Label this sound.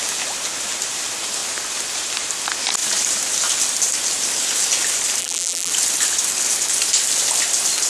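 rain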